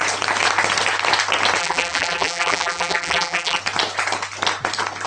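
Applause with many hands clapping, starting abruptly just after the start and thinning out toward the end, over a low steady hum.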